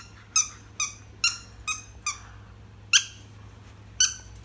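A dog's squeaky toy squeaking in short, high squeaks, each dropping slightly in pitch: about two a second for three seconds, then three more spaced about a second apart, the last the loudest.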